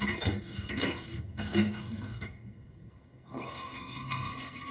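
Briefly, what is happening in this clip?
Wire whisk stirring a liquid mix in a stainless steel saucepan, scraping and clinking against the metal sides in two bouts, with a few sharper clinks.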